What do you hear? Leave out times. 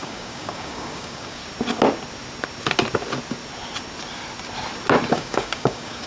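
Board books knocking and clattering against each other and a plastic storage bin as they are handled and dropped in, in scattered clusters of sharp knocks with quiet stretches between.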